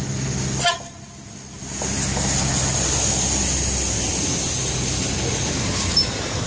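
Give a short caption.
Yellow PKP Energetyka overhead-line maintenance rail vehicle running under its diesel engine as it shunts past on the track, with a high steady whine.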